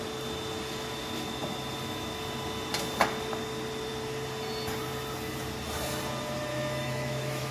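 Horizon HT-30 three-knife book trimmer running with a steady hum, with one sharp clack a little over two and a half seconds in and a lighter click about two seconds later.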